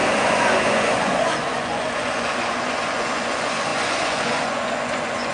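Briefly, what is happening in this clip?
Heavy-equipment diesel engines, a Kobelco crawler excavator's and a Sakai tandem roller's, running steadily.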